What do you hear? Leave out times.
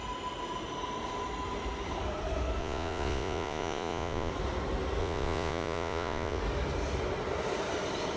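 Kawasaki R143 subway train accelerating out of the station.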